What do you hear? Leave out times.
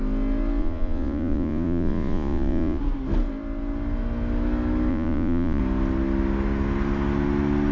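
Honda S2000's naturally aspirated four-cylinder VTEC engine under full-throttle acceleration, heard from inside the cabin.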